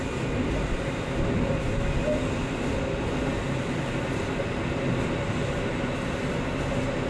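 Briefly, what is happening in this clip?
Keikyu 800 series electric train (Mitsubishi field-chopper control) running at speed, heard from on board: a steady whine from the motors and running gear over the rumble of wheels on rail.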